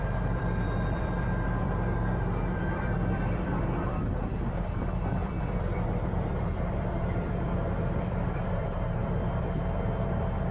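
A mobile crane's diesel engine running steadily, a constant low hum with a faint higher whine over it.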